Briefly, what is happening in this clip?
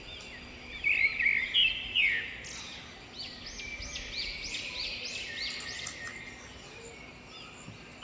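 Small birds chirping: a steady run of quick rising-and-falling chirps.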